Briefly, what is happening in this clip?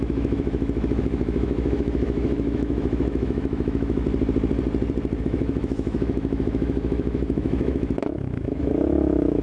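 Suzuki GSX-R750's inline-four engine running steadily at low revs while riding slowly in traffic.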